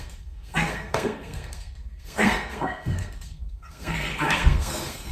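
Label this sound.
breathing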